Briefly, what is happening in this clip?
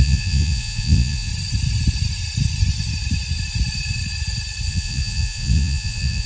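Forest ambience: a steady insect chorus with a high hiss and a few held high tones, over an uneven low rumble of wind on the microphone.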